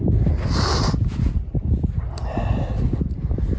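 Footsteps crunching through snow in a string of short ticks, over a low rumble of wind on the microphone.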